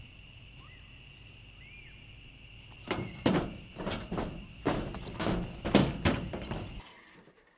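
Heavy footsteps on a corrugated metal roof, about two a second, starting about three seconds in and cutting off suddenly near the end. Before them, a steady high insect drone with a few faint bird chirps.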